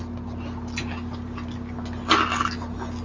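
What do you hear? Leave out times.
Close-up eating sounds: crunchy bites into chicharon (crispy pork rind), chewing and lip smacks.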